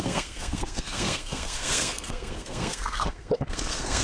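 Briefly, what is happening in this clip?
Teeth biting and crunching through a big lump of packed freezer frost: a dense, almost continuous run of crisp, squeaky crunches.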